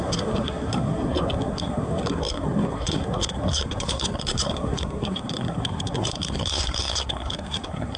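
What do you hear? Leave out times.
Bicycle rolling over brick paving.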